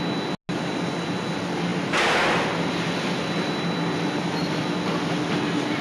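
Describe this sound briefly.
Loud, steady drone of forging-shop machinery: a low hum with a faint high whine.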